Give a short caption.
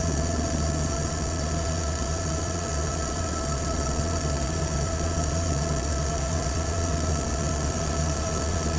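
Steady drone of a news helicopter heard from aboard: a constant whine over a low rumble and hiss, unchanging throughout.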